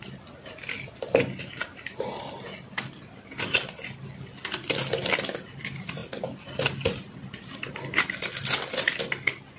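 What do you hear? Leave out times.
A metal knife carving and shaving a hand-held bar of re-molded soap, giving a quick, irregular run of crisp crunching scrapes as flakes break off.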